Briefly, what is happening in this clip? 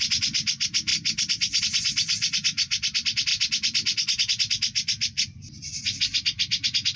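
Songbird's sharp, rasping 'besetan' call.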